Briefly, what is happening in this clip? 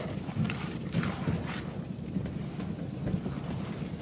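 Shovel scraping and knocking through wet concrete as it is spread over the steel rebar of a roof slab, with wind rumbling on the microphone.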